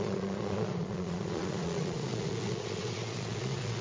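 MasterCraft ProStar ski boat's inboard engine running under way, over a steady rush of wind and water. Its note drops about halfway through and then holds lower.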